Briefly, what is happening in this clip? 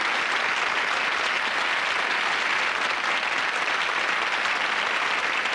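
Studio audience applauding loudly and steadily.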